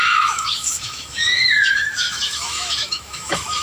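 A bird calling in the background: a few high calls, including one drawn-out call that slides slightly down in pitch about one and a half seconds in.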